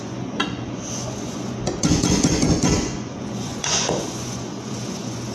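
Kitchen clatter of a utensil knocking against cookware: a single knock about half a second in, a quick rattling run of knocks about two seconds in, and another knock about four seconds in.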